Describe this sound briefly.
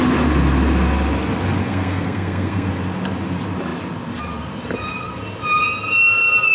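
Brush truck with a grapple loader driving away.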